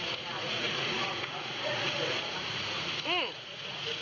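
Steady hissing din of a busy restaurant with voices chattering underneath, and one short rising-and-falling vocal exclamation near the end.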